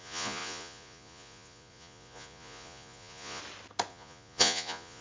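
A DID motorcycle drive chain being fitted around the rear sprocket by gloved hands: soft handling rustle, then a few sharp metallic clicks of the links about three and a half seconds in and near the end.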